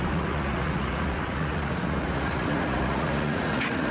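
Street traffic noise: a steady hum of passing and idling vehicle engines. A brief click comes near the end.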